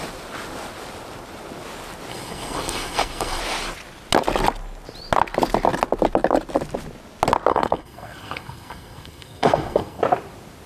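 Rustling of moss and soil being pulled up, then rough stones knocking and clattering against each other in sharp clusters every second or two from about four seconds in.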